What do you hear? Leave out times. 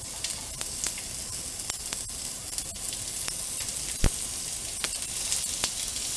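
Pork and sliced vegetables sizzling in a hot frying pan as they are tipped in and stir-fried with wooden chopsticks.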